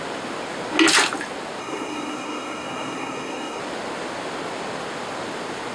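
Thin stream of water trickling steadily into a tipping-bucket siphon starter. About a second in, the full bucket tips over with a sharp knock and a short rush of water as it dumps, the pulse of water that starts a low-flow siphon.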